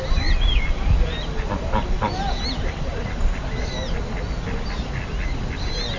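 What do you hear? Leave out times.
Small birds chirping in quick, high calls throughout.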